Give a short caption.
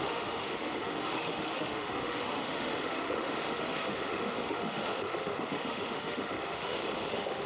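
Container flatcars of a freight train rolling past, a steady loud rumble and clatter of steel wheels on the rails.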